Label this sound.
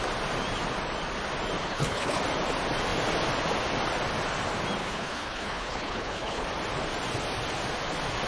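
ocean waves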